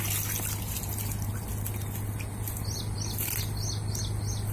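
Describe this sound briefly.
Outdoor water ambience at a canal: steady trickling, rushing water.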